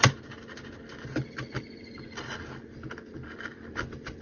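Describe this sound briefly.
Carving knife cutting and scraping into cottonwood bark by hand: irregular short cuts and scrapes.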